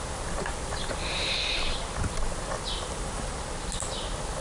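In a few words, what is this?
room tone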